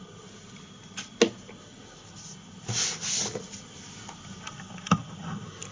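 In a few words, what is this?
fly tying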